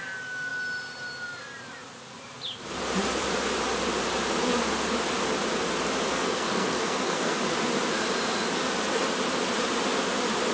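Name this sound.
honeybees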